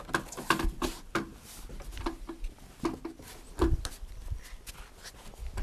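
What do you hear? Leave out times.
Irregular wooden knocks and footfalls of a person climbing a wooden ladder and clambering onto Siberian cedar log beams.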